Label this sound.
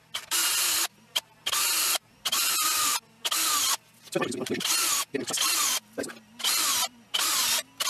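drill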